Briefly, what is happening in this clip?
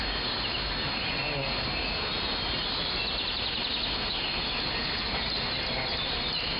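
Outdoor forest ambience.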